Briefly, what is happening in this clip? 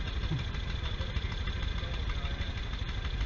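Two engines idling side by side: a Honda CRF250L dual-sport motorcycle's single-cylinder engine and a dune buggy's engine.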